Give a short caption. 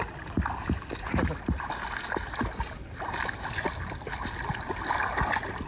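Sloshing and splashing of feet wading through shallow, weedy floodwater.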